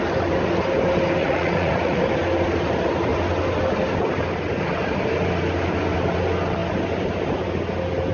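Network Rail rail grinding train passing close by at low speed, its diesel engines running with a steady hum over wheel and rail noise. The last vehicle goes by near the end.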